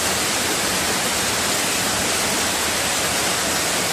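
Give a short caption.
Small waterfall: water pouring over a stone ledge in a steady, unbroken rush of white water.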